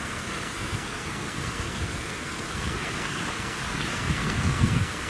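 Wind buffeting the microphone in uneven low gusts, strongest near the end, over a steady hiss of small waves lapping on a sandy beach.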